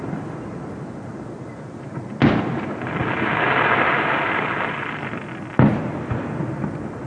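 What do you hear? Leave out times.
Aerial fireworks display: shells bursting with sharp bangs, each trailing off in a short echo.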